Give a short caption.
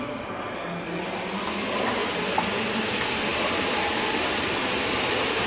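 Automated warehouse conveyor machinery running as it carries bicycles on overhead hooks: steady mechanical hum and hiss with a sharp click early on, changing abruptly at several edits.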